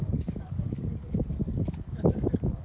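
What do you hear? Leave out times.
Wind buffeting the microphone in irregular gusts, a low rumble that rises and falls.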